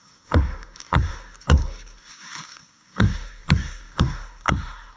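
A baton striking the spine of a Hultafors OK4 Scandi-grind bushcraft knife to drive it through a log of dry, hard wood. There are three sharp knocks about half a second apart, a pause, then five more at the same pace.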